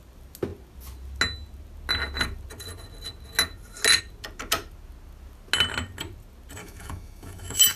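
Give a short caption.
Steel gears of a Vespa 150 VBB four-speed gearbox being handled and fitted onto the gear cluster: scattered metal clinks and clicks.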